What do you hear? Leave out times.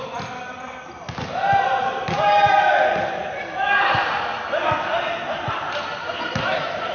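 A basketball bouncing on a hard court, with repeated sharp impacts, under loud shouting and calling between the players.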